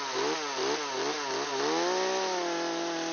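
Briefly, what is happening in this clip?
Small two-stroke gasoline chainsaw being pull-started.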